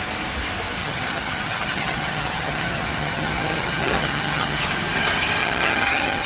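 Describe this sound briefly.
Steady, even background hiss like rain or a fan.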